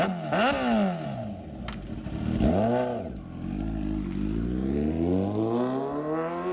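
Motorcycle engine revved in short throttle blips that rise and fall in pitch, then accelerating with its pitch climbing steadily over the last few seconds.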